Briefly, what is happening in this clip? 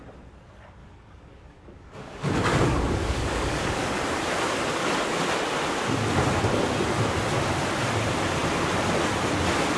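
A few faint clicks.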